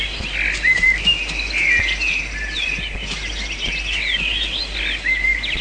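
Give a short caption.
Forest ambience of many small birds chirping and twittering, with short calls coming one after another.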